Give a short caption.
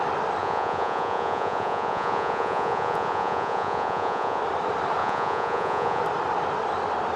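A steady, even rushing noise that holds at one level throughout, with no voices, cheering or whistles in it.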